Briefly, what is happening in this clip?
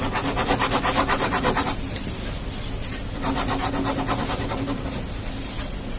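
Pen scratching across paper in rapid back-and-forth strokes while cross-hatching a shaded area, pausing briefly now and then.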